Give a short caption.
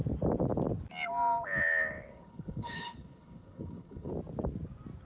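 Caged hill myna calling.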